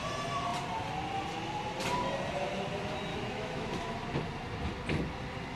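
JR West 207 series 1000 EMU under way, its Toshiba GTO VVVF inverter and traction motors whining in a tone that rises steadily in pitch as the train accelerates, then fades about two seconds in, over steady rolling noise from wheels and rails. A few sharp clicks cut through, the loudest near the end.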